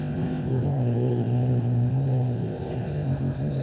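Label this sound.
lawn mower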